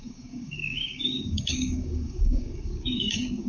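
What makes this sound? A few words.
computer mouse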